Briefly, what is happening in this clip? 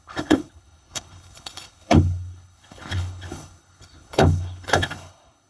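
A series of about ten sharp, irregular thuds or knocks of uneven strength, like blows struck on wood.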